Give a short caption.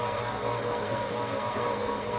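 Wood lathe running at a steady speed, a constant motor hum with a few held tones, while a paper towel buffs wax onto the spinning wooden bottle stopper.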